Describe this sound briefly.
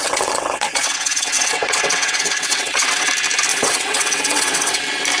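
Sped-up sound of wheel-bolt work with hand tools: a dense, high-pitched run of rapid clicks and rattles.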